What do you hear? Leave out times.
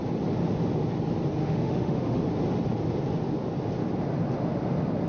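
Steady jet airliner cabin noise inside a Boeing 777-200ER in flight: an even, unbroken low rumble of engines and airflow.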